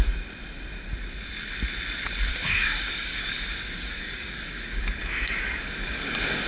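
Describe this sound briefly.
Surf washing onto a rocky shore.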